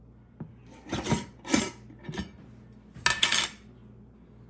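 Metal screw lid twisted off a glass canister and set down on a stone countertop: a few short bouts of scraping and clinking, the last about three seconds in with a brief metallic ring.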